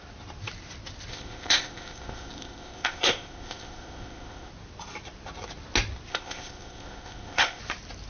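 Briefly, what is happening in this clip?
Scattered sharp clicks and taps of small plastic model parts and metal hand tools as a scale-model car interior is fitted together, some fifteen to twenty of them at uneven intervals.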